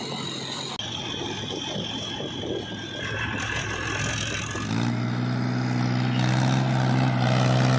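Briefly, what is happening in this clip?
Powertrac Euro 50 tractor's diesel engine running.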